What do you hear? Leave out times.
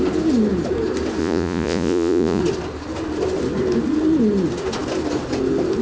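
Laudino Sevillano pouter pigeons cooing without pause: repeated deep falling coos, often overlapping, typical of a displaying male's courtship cooing.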